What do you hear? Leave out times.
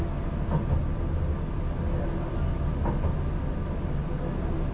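Ride noise inside a Utsunomiya Light Line tram running along its track: a steady low rumble of wheels and running gear.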